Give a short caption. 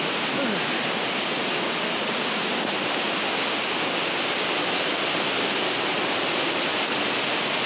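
Steady rushing of a waterfall cascading over smooth granite water slides, an even, unbroken wash of water noise.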